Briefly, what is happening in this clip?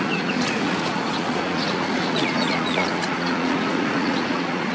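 Birds chirping outdoors.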